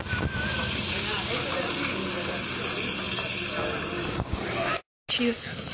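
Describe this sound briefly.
Building-site sounds during a concrete slab pour.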